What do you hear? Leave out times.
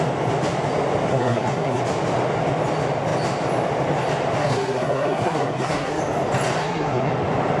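Sotetsu 20000 series electric train pulling away from a platform.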